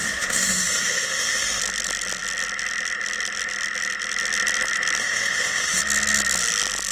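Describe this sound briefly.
Motorcycle engine running.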